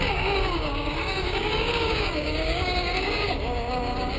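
An excited dog whining in high, wavering tones that rise and fall over and over.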